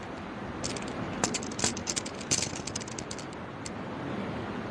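Steady rushing room noise from running electric wall fans, with rustling and sharp little clicks of people moving and getting to their feet, busiest between one and three seconds in.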